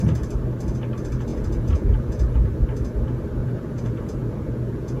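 Dull, low knocking on a bedroom wall from an unseen source: one knock just after the start, then several more thuds about two to three seconds in.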